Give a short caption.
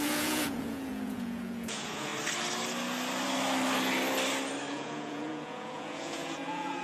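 Race car engine revving hard, its pitch climbing and dropping again and again with throttle and gear changes, with tyres squealing as the car drifts.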